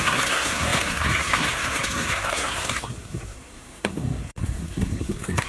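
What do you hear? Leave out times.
Water sloshing, splashing and dripping in a metal wok as hands wash raw meat pieces in it.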